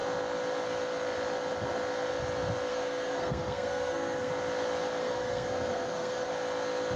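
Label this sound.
pressure washer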